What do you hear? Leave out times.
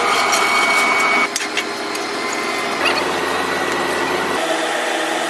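PVC pipe extrusion machinery running: a steady mechanical hum and whirr with several steady tones, plus a few light clicks and rattles. The sound changes abruptly several times between different machine noises.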